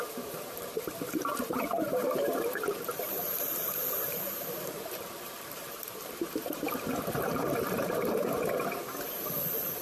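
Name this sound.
scuba bubbles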